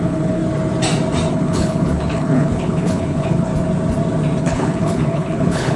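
Steady drone of commercial kitchen equipment around a lit gas range, with a held hum under it. A few light clinks of metal kitchenware come about a second in, around two seconds, around three seconds and near the end.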